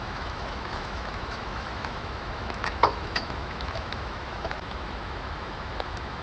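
Steady background noise with scattered light clicks, the loudest a quick cluster of clicks about halfway through.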